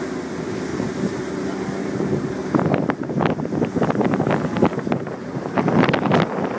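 A boat's engine running with a steady low hum, under wind and water noise. From about two and a half seconds in, uneven crackling and buffeting from wind on the microphone covers it.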